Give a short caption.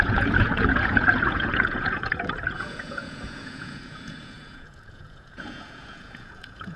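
A scuba diver's regulator exhaling underwater.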